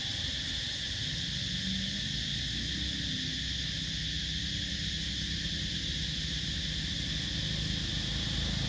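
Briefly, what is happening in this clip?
Outdoor background noise: a steady low rumble under a thin, steady high-pitched hum.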